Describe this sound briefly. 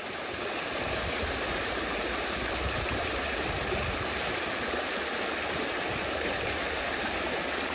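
Small, shallow stream running over stones and rocks.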